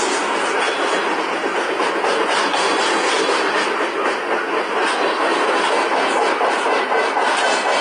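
Container freight train rolling past close by: a steady rushing rumble with wheels clacking over the rail joints. The clacks grow more marked in the second half, at about three a second.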